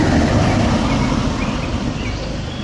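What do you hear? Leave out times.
Outdoor ambience with road traffic: a car goes by on the road at the bridge, swelling and fading.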